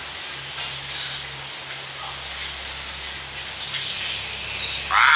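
Hill myna calling in its cage: faint high chirps, then one short harsh call about four and a half seconds in, over a low steady hum.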